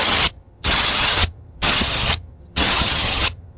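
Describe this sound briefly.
Compressed air at about 35 psi blowing the last water out through an RV's outdoor spray-port nozzle, making a loud spraying hiss as the line is cleared for winter.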